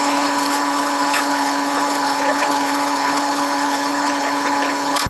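DeWalt benchtop thickness planer running with no board feeding through it: a steady, even motor whine that cuts off abruptly near the end.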